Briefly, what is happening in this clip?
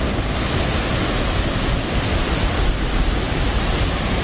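Steady rush of river water pouring over a low weir, an even, unbroken noise.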